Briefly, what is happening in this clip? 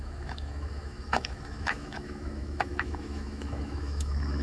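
Scattered light clicks and ticks of a screw and door-latch parts being handled and turned by hand against an RV baggage door.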